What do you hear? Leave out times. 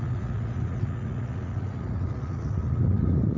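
Boat engine running steadily with a low drone, with wind on the microphone.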